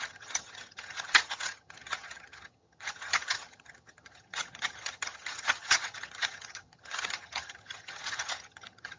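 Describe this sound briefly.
Rapid clicking and clacking of a plastic 3x3 Rubik's cube, its layers turned quickly by the fingers during a speedsolve. The clicking comes in bursts, broken by a few short pauses.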